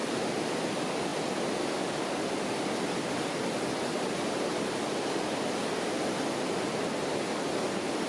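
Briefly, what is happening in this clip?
Fast white-water river rapids rushing steadily.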